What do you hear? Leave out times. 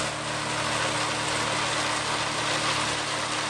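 Silo-filling machinery running steadily: a John Deere 4430 six-cylinder diesel tractor driving a Case IH 600 forage blower, with chopped corn silage rushing through the blower pipe.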